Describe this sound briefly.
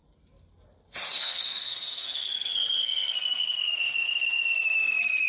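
Whistling whiz-wheel firework burning.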